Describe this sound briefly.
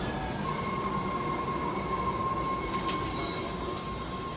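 MBTA Red Line subway train rolling into an underground station and braking to a stop: a low rumble under a steady high squeal as it brakes.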